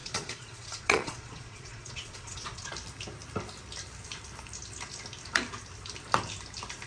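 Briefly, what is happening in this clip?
Whole fish deep-frying in a wok of oil, a steady sizzle with crackling.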